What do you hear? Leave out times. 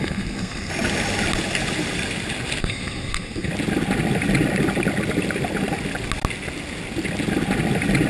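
Underwater sound of a scuba diver breathing through a regulator.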